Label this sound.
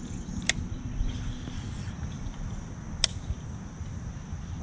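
insects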